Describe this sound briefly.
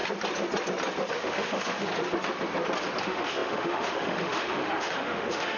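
Andrew Barclay 0-4-0 saddle tank steam locomotive working hard as it hauls a coal train past at close range, its exhaust loud over the clatter of the wagons and brake van on the rail joints.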